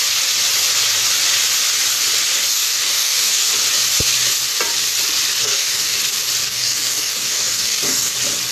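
Fried onions and ginger-garlic paste sizzling steadily in hot oil in a metal pot while being stirred with a spatula. One sharp click about halfway through.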